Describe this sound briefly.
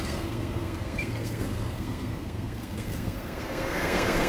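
Double-stack intermodal freight train rolling past, its wheels clacking over the rails.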